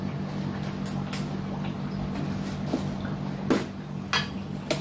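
Steady low hum of an aquarium pump, with a few sharp clicks and knocks from handling a plastic fish-food container, the loudest about three and a half seconds in.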